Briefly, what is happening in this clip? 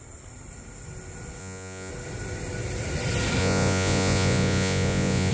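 Intercity passenger train hauled by E414 electric locomotives passing at speed.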